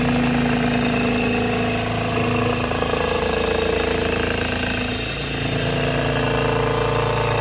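Homemade telescope-mirror grinding machine running: its motor and a 240-grit cup grinding wheel fine-grinding a glass mirror blank on the turning table, with coolant water fed onto the glass. A steady mechanical hum with a few held tones whose pitch shifts a little about four and a half seconds in.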